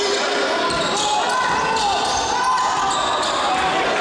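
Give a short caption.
Live game sound in a basketball gym: a ball bouncing on a hardwood court, with players' and spectators' voices echoing in the hall.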